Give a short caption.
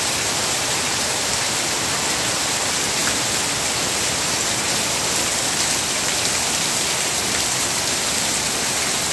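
Heavy rain pouring steadily onto leaves, plants and ground, an even hiss with no letup.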